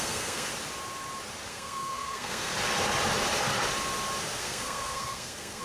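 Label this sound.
backup alarm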